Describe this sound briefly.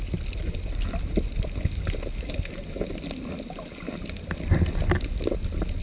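Water sloshing and gurgling around a camera held just under the sea surface while snorkelling, heard muffled and rumbling, with scattered faint clicks.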